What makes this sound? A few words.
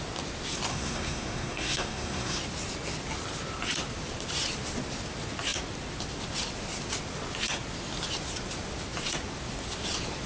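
playing cards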